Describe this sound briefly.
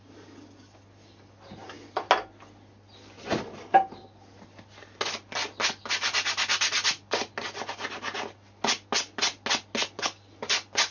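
Small sawn wooden pieces being sanded by hand.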